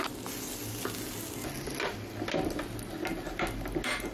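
Pumpkin waffle batter sizzling on the hot plates of an electric waffle maker as it is spooned on, with a few sharp clicks of a spoon against the plates and batter bowl.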